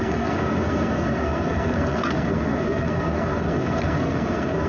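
Rice and spiced liquid boiling in a large aluminium biryani pot: a steady bubbling rumble, with a couple of light clicks about two and four seconds in.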